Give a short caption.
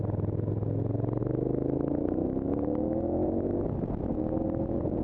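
A vehicle engine running under steady wind rush.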